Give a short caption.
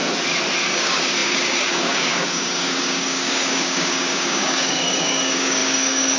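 Pressure washer running steadily.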